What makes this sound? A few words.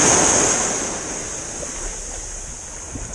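wave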